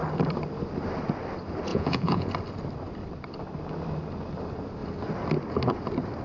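Airflow rushing over a wool-covered camera microphone on a hang glider in flight, with occasional brief buffeting knocks from gusts.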